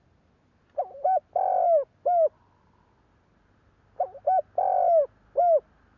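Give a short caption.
Spotted dove cooing.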